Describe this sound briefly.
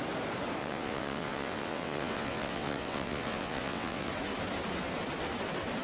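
Waterfall on the Krka river.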